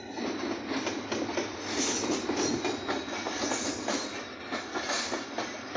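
A diesel-hauled passenger train running past close by along a station platform. The wheels click irregularly over the rail joints from about half a second in, over a steady rumble, as the locomotive and then the coaches go by.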